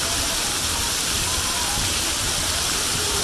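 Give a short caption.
Steady rushing hiss of water running down water slides and splashing into a shallow pool, with faint children's voices.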